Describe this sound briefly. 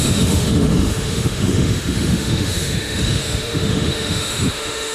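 Align T-Rex 700E electric RC helicopter in flight.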